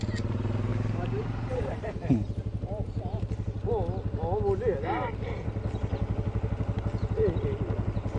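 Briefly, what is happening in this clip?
Small motor scooter engine idling steadily with a fast, even beat, while men's voices talk over it.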